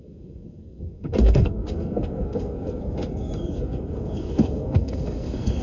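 BMW SUV's doors unlatching and opening with a loud double clunk about a second in, then thumps and rustling as two people climb into the front seats, over a low steady rumble.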